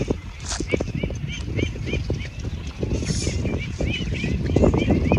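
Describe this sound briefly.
Roasted duck egg being peeled by hand: scattered small crackles and clicks of the shell coming away.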